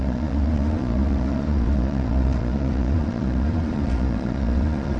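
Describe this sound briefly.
Interior of a ZAZ city bus under way: a steady drone from the drivetrain over a heavy road rumble.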